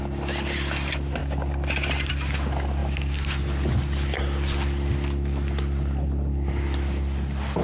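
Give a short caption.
A small motor hums steadily at one unchanging pitch, with scattered light clicks and knocks over it.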